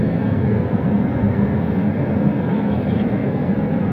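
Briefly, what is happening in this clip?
Steady engine hum and road noise inside a Suzuki car's cabin as it drives slowly in city traffic.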